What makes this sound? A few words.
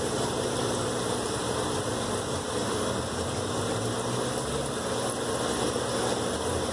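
aquarium equipment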